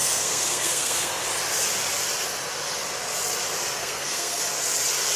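Pressure-washer foam cannon spraying snow foam onto a car body: a steady hissing spray, with a low steady hum underneath.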